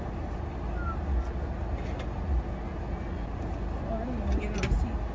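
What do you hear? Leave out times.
Steady low rumble of a car heard from inside the cabin, with faint indistinct voices and a few light clicks.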